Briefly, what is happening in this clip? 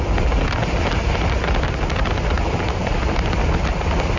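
Strong wind rumbling and buffeting on the microphone, a steady heavy low roar with a few scattered ticks.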